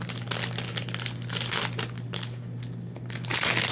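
Paper tissues or their packet crinkling as they are handled close to the microphone, in irregular rustling bursts. The loudest bursts come just under two seconds in and again near the end.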